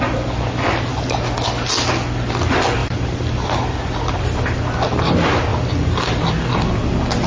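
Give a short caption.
A man chewing a mouthful of rice and side dishes close to the microphone, wet mouth clicks and smacks coming irregularly, with crunchy bites into a raw cucumber slice. A steady low hum runs underneath.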